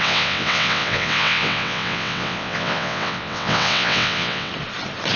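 Ice hockey play on a rink: about six sharp knocks of sticks and puck striking the ice and boards, spaced unevenly, one of the loudest near the end, over a steady hiss of rink noise.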